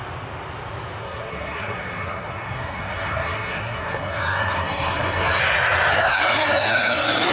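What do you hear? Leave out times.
Dassault Falcon 2000LX business jet's two Pratt & Whitney Canada PW308C turbofans at take-off power during its take-off roll and lift-off.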